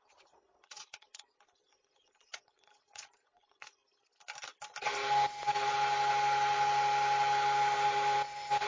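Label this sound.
table saw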